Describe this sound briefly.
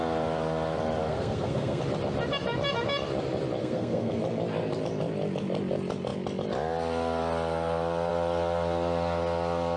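Small 63cc (71cc) Huasheng two-stroke engine of a China Ped X5 stand-up scooter running on the move.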